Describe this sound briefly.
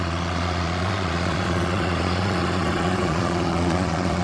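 John Deere 8410's 8.1-litre six-cylinder turbocharged diesel running steadily under load while it pulls a New Holland BigBaler 9080 large square baler through hay.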